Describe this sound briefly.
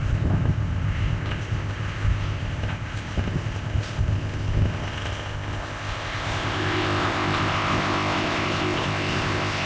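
Valtra tractor pulling a New Holland BB9060 big square baler, engine and baler running steadily.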